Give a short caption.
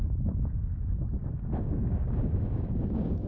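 Wind buffeting the microphone in a steady low rumble.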